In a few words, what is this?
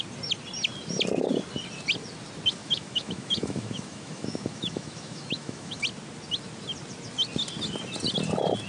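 chicken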